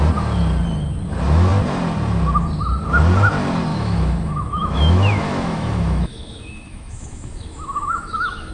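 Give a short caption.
Cattle mooing.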